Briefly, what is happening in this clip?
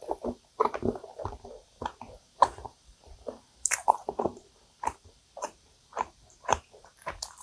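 Close-miked eating of dense, sticky yakgwa (Korean honey-fried pastry) topped with ice cream: bites and wet, sticky chewing with many sharp mouth clicks throughout.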